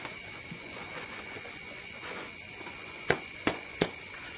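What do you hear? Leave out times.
Crickets chirring steadily in a continuous high-pitched trill.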